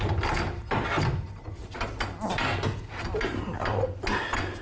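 Irregular metal clanks and scrapes as a garage door torsion spring's winding cone is worked with a steel winding bar, about ten knocks in all, the sharpest about two and a half seconds in.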